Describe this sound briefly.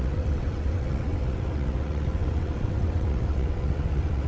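Light aircraft's piston engine and propeller running steadily in cruise, heard from inside the cockpit, with a constant low drone and a faint steady whine.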